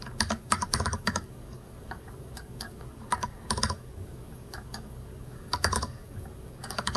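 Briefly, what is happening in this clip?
Irregular light clicks and taps, scattered singly and in quick clusters of several.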